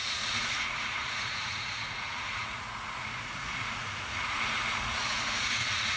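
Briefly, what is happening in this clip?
Wind rushing over the camera's microphone during a parachute descent under an open canopy, swelling and easing several times.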